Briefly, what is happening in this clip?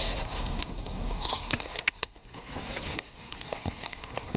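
Irregular clicks, taps and rustling close to the microphone, over a low steady hum.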